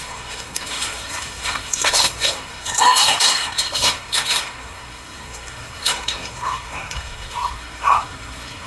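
Mame shiba puppy playing and mouthing, giving short high yips and little whimpers amid scuffling clicks and rustles, with a clear yip about two and a half seconds in and a few small ones near the end.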